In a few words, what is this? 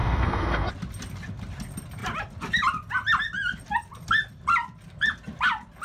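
dog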